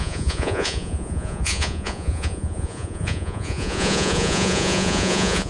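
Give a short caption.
Metal fittings being fastened to a wooden sofa frame: a few sharp clicks and knocks.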